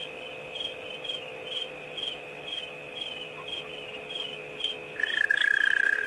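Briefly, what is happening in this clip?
Insect chorus.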